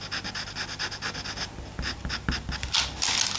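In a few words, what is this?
pastel pencil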